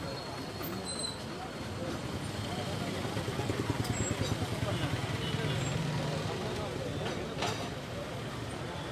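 Crowd of protesters, many voices talking and shouting at once in a dense, continuous din, with a sharp knock about seven and a half seconds in.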